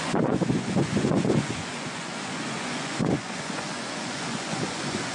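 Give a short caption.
Typhoon winds blowing hard.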